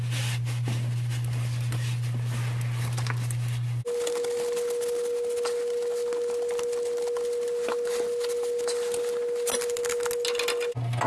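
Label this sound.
wrench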